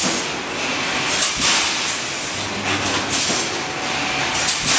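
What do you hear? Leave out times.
Automatic rebar mesh welding machine running through its welding cycles.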